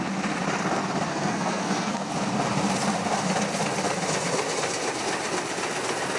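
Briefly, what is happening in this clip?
Class 52 2-10-0 steam locomotive 52 1360-8 and its train of passenger coaches passing on the rails.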